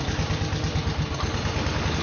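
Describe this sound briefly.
1912 Harley-Davidson X8A single-cylinder engine running steadily just after start-up, a rapid, even beat of firing pulses.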